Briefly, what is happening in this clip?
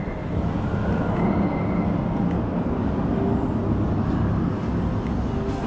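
Shopping-mall ambience: a steady low rumble, with faint higher sounds coming and going.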